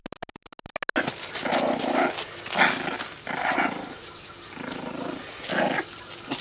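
Jack Russell terrier puppy growling in about five short bursts while tugging at a toy in play.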